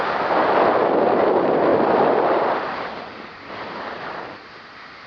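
Wind blasting across the microphone in flight: a strong gust lasting about three seconds, then a shorter one around three and a half seconds in, over a steady airflow rush.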